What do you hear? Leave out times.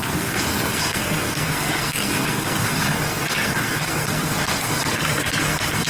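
Model subway trains running on a toy-train layout: a fast, irregular clatter of small metal wheels clicking over rail joints and turnouts, over a steady electric motor hum and whine.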